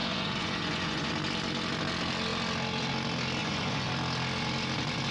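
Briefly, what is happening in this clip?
Power hammering tool, a needle gun or chisel-bit hammer, chipping rust off a steel boat's deck plating.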